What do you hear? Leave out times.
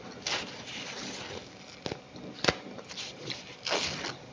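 Eating sounds: khubz flatbread being torn and chewed, with a metal spoon scraping and clicking against a ceramic bowl, giving an irregular run of soft rustles and several sharp clicks.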